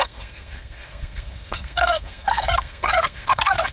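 A series of short, pitched animal calls, about six in four seconds, the first falling in pitch.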